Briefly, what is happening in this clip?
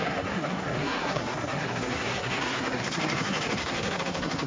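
Bell OH-58 helicopter's turbine engine and two-bladed main rotor running loud and steady, with a rapid rotor beat, heard from inside the cabin as it hover-taxis and lifts off.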